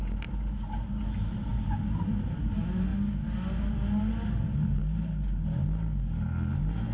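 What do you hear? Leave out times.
Four-cylinder enduro race car's engine heard from inside its stripped cabin, running hard under racing load.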